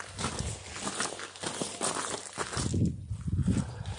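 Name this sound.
footsteps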